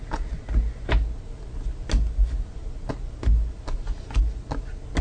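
Trading cards being flipped through by hand, each card slid off the stack with a light click, about ten irregular clicks in all.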